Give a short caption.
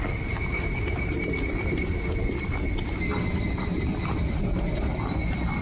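Cicadas calling in a steady, pulsing high-pitched chorus from the roadside trees.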